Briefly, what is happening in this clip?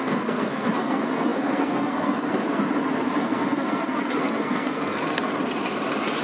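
A freight train of covered goods wagons rolls by on the rails in a steady rumble of wheels.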